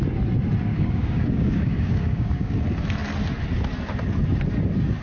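Wind buffeting the microphone in a loud, uneven rumble, with the drone of a light propeller aircraft's engine underneath. The rumble cuts off suddenly at the end.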